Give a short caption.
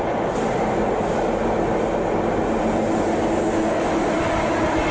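Passenger train running at speed, heard at its barred carriage window.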